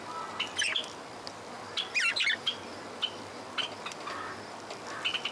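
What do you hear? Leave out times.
A flock of budgerigars chirping.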